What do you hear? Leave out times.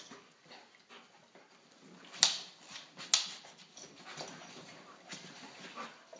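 Two dogs play-fighting on a couch: scuffling and soft dog noises.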